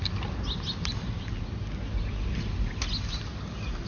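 A few short, high bird chirps, about half a second in and again around three seconds, over a steady low rumble of outdoor noise.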